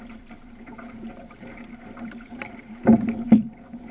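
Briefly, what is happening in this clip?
Outrigger canoe under way.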